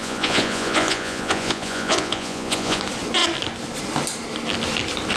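Motorcycle fork top cap being spun by hand onto the fork tube's fine threads: irregular light metallic clicks and ticks, a few with a brief ring, as the metal parts turn and knock.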